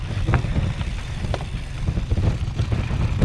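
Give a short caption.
Mountain bike ridden along rough dirt singletrack, with wind buffeting the action camera's microphone as a steady low rumble and frequent clicks and rattles from the bike jolting over the ground.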